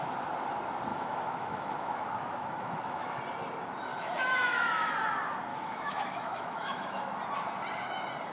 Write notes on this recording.
canal, school, children playing